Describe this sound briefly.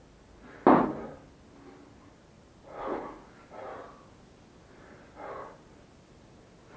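A man's sharp, forceful breaths while lifting a 28 kg kettlebell.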